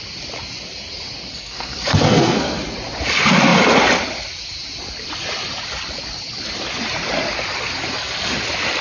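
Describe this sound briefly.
Small waves lapping and washing up onto a sandy shore of a calm sea, a soft steady hiss with several louder wash-ups.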